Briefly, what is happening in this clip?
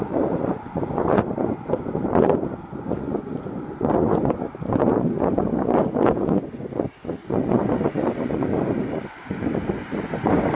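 Heavy wind buffeting the microphone of a moving camera.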